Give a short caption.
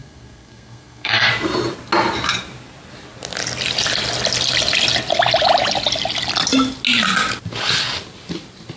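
Cold water poured into a glass blender jar over lemon, mint and sugar.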